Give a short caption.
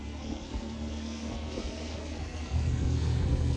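Boat outboard motor running as a small fishing boat gets under way and picks up speed on a lake.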